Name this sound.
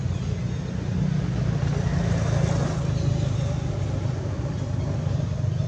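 vehicle engine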